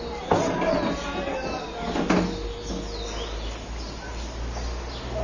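Two sharp knocks, about half a second and two seconds in, as the plastic front parts of a front-loading washing machine are handled during repair, with birds chirping throughout.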